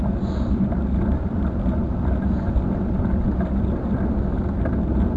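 Steady low rumble of wind buffeting the microphone outdoors, with no distinct events.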